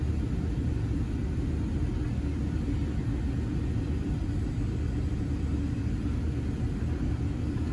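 Steady low roar of a Boeing 757-300's jet engines and rushing airflow, heard inside the cabin from a window seat over the wing while the airliner is on final approach.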